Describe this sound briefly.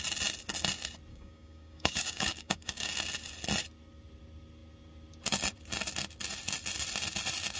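MIG welder arc crackling and sputtering as a new steel floor pan panel is welded into the car body. It comes in separate runs.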